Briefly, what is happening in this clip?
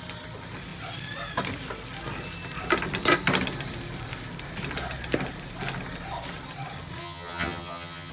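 Fried rice sizzling in a metal wok while a metal spoon stirs and tosses it, with sharp clinks and scrapes of the spoon against the pan now and then.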